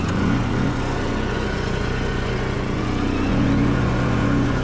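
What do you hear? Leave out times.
Quad bike (ATV) engine running while riding.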